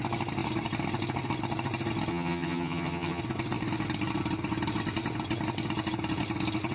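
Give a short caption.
Yamaha VMAX 3.1-litre six-cylinder outboard engine running steadily, with no revving.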